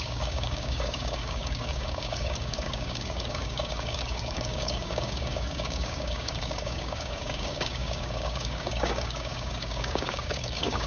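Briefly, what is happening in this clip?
Steady trickle of water pouring into a garden pond.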